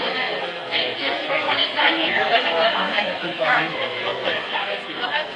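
Indistinct chatter of several people talking at once in a large indoor room, with no one voice standing out.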